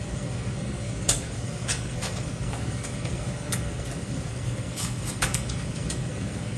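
Light metallic clicks and taps, irregular and about seven in all, the sharpest about a second in, as a bolt and nut are fitted through the bolt holes of a steel motorcycle frame, over a steady low hum.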